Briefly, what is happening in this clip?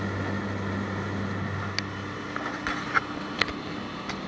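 Floatplane engine and propeller running steadily while the plane taxis on the water, heard from inside the cabin.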